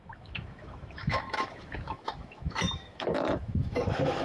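A plastic water jug and a water bottle being handled, with knocks and a ringing clink, then water poured from the jug into the bottle, two short rushes of pouring near the end.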